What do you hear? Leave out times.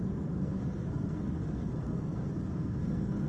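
Airliner jet engines at takeoff thrust during the takeoff roll, heard from inside the cabin over the wing: a steady, loud rumble with a faint steady whine.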